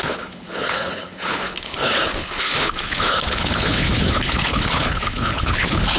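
Mountain bike riding down a bare rock slab: knobby tyres rolling and the bike rattling and clicking over the rock, with a low rumble growing louder from about halfway as speed builds.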